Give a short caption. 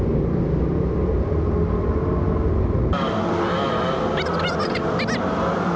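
Yamaha WR450 supermoto's single-cylinder four-stroke engine running as it rides through a concrete drainage tunnel.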